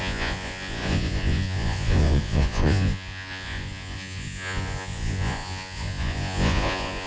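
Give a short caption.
A mountain bike riding fast down a bumpy dirt trail: continuous tyre and wind noise on the microphone, broken by frequent knocks as the bike hits bumps and ruts.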